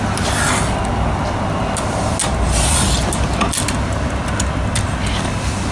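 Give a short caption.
Plastic Strandbeest kit leg pieces being handled, pressed and twisted together: irregular light clicks and rattles of hard plastic parts, over a faint steady low hum.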